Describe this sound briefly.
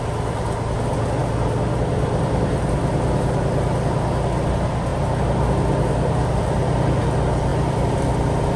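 Inside a MAN Lion's City G articulated bus under way: a steady low engine and drivetrain hum with road noise.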